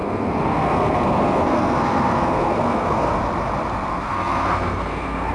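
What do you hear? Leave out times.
Loud rushing wind and road noise over the microphone of a camera moving along the road.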